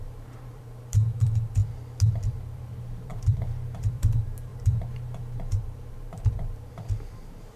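Computer keyboard keys pressed in an irregular series, about a dozen clicks each with a low thud, the loudest a little over a second and about one and a half seconds in. A faint steady low hum runs underneath.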